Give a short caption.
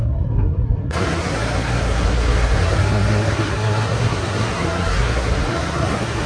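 Low rumble of a car's engine and road noise heard inside the cabin.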